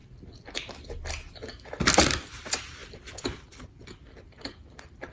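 A person chewing a mouthful of sub sandwich, a run of small irregular clicky mouth sounds, with one louder burst about two seconds in.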